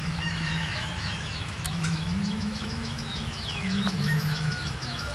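Outdoor field ambience: a low hum that shifts up and down in pitch throughout. From about halfway in, a rapid series of high chirps comes at roughly six a second.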